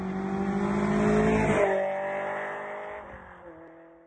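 A car passing by at speed: its engine note grows louder, drops sharply in pitch as it goes past about two seconds in, then fades away.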